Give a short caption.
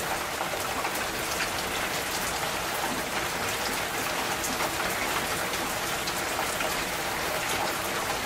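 Steady rain: an even hiss of rainfall with many separate drop hits ticking over it, unchanging in strength.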